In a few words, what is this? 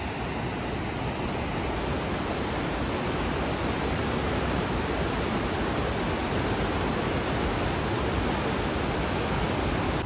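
river rapids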